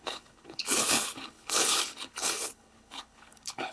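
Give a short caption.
Slurping of spicy ramen broth and noodles from a small bowl held to the mouth.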